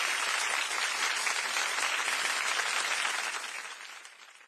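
Audience applause, a dense steady clapping that dies away from about two and a half seconds in and is cut off abruptly near the end.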